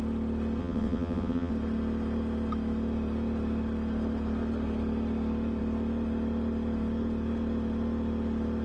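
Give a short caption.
Can-Am Outlander XMR 850 ATV's V-twin engine running steadily while riding along a rough track.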